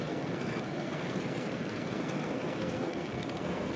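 Steady hubbub of a busy exhibition hall: many voices and general hall noise blended into an even din.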